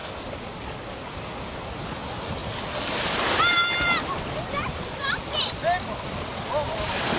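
Ocean surf washing in shallow water, a steady wash that swells twice as waves come in, with short high-pitched calls over it.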